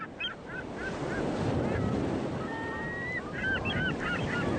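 Birds calling: a run of short falling calls at the start, a longer whistled note around the middle, then a busy cluster of calls near the end, over a steady low rushing noise.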